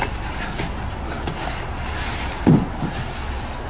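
A single sharp thump on a timber deck about two-thirds of the way in, a folding solar blanket being laid down on the boards, with faint rustling just before it.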